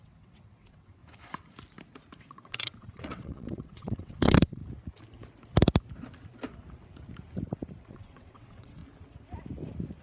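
Running footsteps on an asphalt road, a quick uneven patter of short knocks that starts about one and a half seconds in. Two much louder knocks come about four and a half and five and a half seconds in.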